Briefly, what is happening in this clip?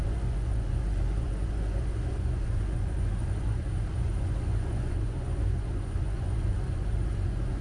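Chao Phraya Express boat's engine running steadily underway: a constant deep rumble that holds the same level and pitch throughout.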